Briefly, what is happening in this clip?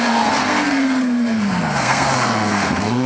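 Rally cars at full speed on a stage, one after another, including a Renault 5 GT Turbo and a Porsche 911: engines held at high revs with gear changes as each car passes.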